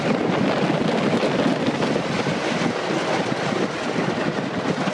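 Gemini roller coaster train running fast along its track over a hill and into a drop, a steady loud rattle and rumble mixed with wind buffeting the microphone.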